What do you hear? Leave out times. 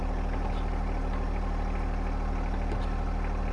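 An engine running at a steady speed.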